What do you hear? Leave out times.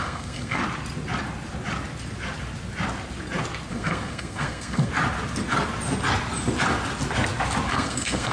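Hoofbeats of a Quarter Horse mare being ridden on the dirt footing of an indoor arena, falling in a steady, rhythmic clip-clop.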